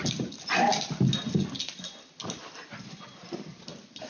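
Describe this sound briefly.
Two dogs play-fighting.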